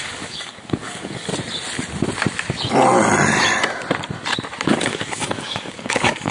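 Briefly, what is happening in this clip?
Cardboard product box being opened and handled: a string of scattered clicks, scrapes and rustles as the flaps are pulled open and the inner tray slid out.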